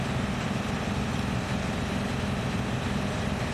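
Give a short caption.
Large electric drum wood chipper running steadily while chipping oil palm wood, with an excavator's diesel engine running alongside.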